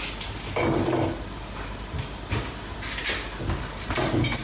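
Light kitchen clatter of a knife and dishes being handled on a counter: a few separate clinks and knocks, the loudest about half a second in and again near the end.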